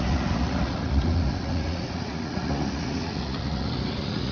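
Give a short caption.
Diesel engine of a JCB backhoe loader running steadily under working load.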